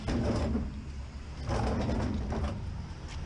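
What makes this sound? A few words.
road traffic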